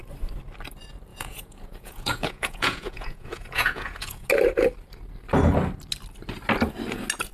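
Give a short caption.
Close-miked eating: a metal spoon clinking against a glass jar and a fork tapping and scraping a porcelain bowl, with chewing and slurping of instant noodles.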